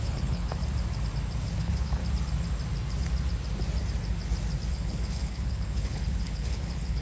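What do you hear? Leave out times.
Forest ambience: an insect calling in a fast, even pulse over a steady high-pitched whine, with a low rumble underneath.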